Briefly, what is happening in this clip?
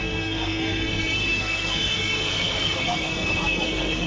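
Road and motor rumble from a moving open-sided rickshaw.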